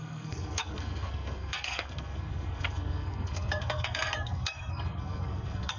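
Scattered light metallic clinks and clicks as metal rigging hardware on a bowsprit is handled, a few with a short ring, over a steady low hum.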